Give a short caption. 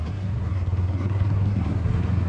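Bajaj Maxima auto-rickshaw's single-cylinder engine running steadily under way, heard from inside the cab.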